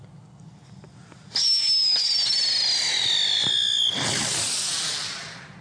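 Whistling ground-spinner firework (Röder Heulsuse): a loud whistle starts suddenly about one and a half seconds in and slides slowly down in pitch as it spins. Partway through it switches to a hiss of silver sparks as the spinner lifts into the air, fading away before the end.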